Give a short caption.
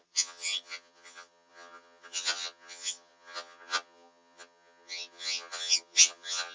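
Glass shelf panes squeaking and clicking as they are pushed and slid into a glass cabinet's frame: a busy string of short, high-pitched squeaks and sharp clicks.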